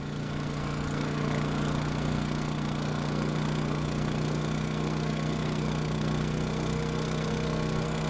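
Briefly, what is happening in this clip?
Honda EU2000i inverter generator's small single-cylinder four-stroke engine running hard under heavy electrical load.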